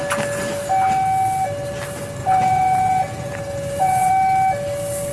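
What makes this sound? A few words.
siren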